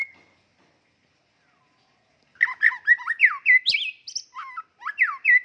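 White-rumped shama singing: one short whistle at the start, then, about two and a half seconds in, a fast run of loud whistled notes sliding up and down, which breaks briefly and picks up again.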